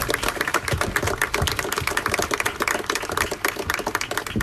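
Crowd applauding: a dense, steady patter of many hand claps that cuts off suddenly at the end.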